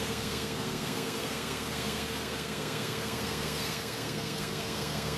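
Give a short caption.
Boat engine running steadily at cruising speed, a deep drone with a slow, regular throb and a held hum, under the rush of water along the hull.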